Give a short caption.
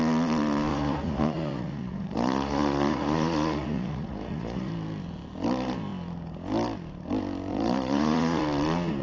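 Kawasaki KX 250F's four-stroke single-cylinder engine revving hard under riding load.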